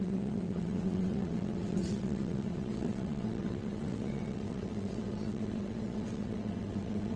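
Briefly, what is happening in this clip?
Scania DC9-16-230 five-cylinder diesel engine of a Scania K230UB bus, heard from inside the cabin, running at a steady speed.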